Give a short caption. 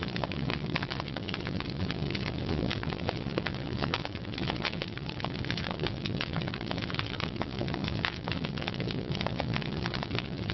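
Steady crackling static, thick with small clicks, over a low rumble.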